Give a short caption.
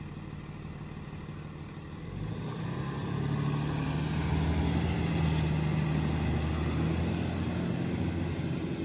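A school bus engine runs steadily as the bus pulls up and stands at the stop.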